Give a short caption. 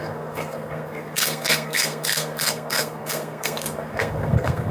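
Mouth sounds of eating fish and greens.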